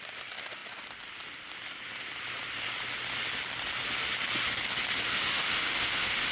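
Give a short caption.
Red Rhino "Hey There" fireworks fountain burning: a steady, loud hiss of spraying sparks.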